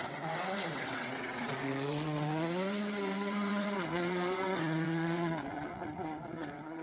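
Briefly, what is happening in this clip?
Rally car engines revving hard as the cars come past, the pitch climbing and dropping again and again through the gears.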